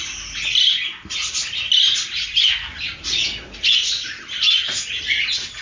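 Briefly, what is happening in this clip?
Budgerigars chirping and squawking.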